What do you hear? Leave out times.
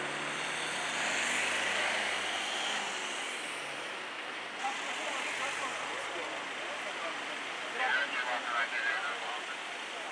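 Street traffic noise with vehicle engines running close by and people talking in the background.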